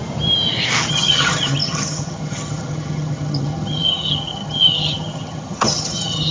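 A putter strikes a golf ball once, a single sharp click about five and a half seconds in. Short high bird chirps come and go in the background.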